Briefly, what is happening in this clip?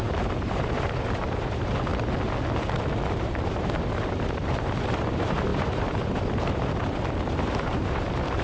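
Steady wind noise and low road rumble of a moving car, even throughout with no sudden sounds.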